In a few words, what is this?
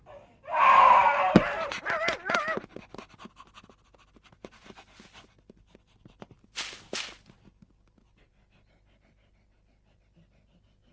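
wailing voices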